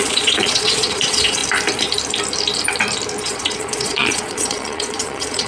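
Leftover hot oil sizzling and crackling in a frying pan, with a few sharp clicks, the loudest about three and a half seconds in.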